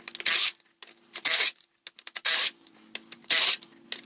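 DeWalt cordless impact wrench run in five short trigger pulls about a second apart, spinning out the outer bolts of a Kubota V2203 diesel's flywheel housing.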